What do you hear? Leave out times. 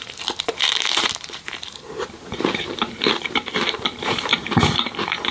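A person chewing and crunching mouthfuls of food close to the microphone: many small, irregular crunches and wet mouth clicks.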